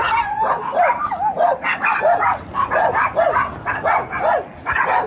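Small dogs barking at a passer-by: rapid, high yapping at about three barks a second, without a break.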